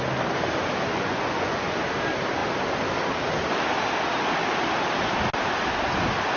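Steady wind rushing on the microphone, with a very short dropout about five seconds in.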